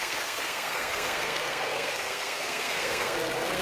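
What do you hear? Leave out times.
Competition pulling tractor running flat out under load as it drags the weight sled down the track, a loud steady rushing engine noise.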